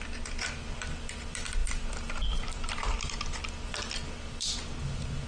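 Irregular light clicks and small knocks of a screwdriver and a hard plastic bracket being handled as a screw is backed out, with a short high squeak about halfway through.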